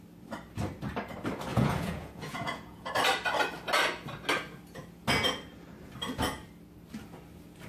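Dishes clattering and clinking as a bigger mixing bowl is taken out from among other bowls: a run of irregular knocks and clinks, loudest in the middle.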